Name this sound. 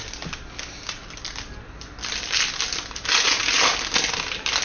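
foil wrapper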